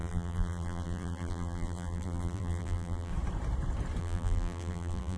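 Panga fishing boat under way: its outboard motor running steadily with water rushing and splashing along the hull.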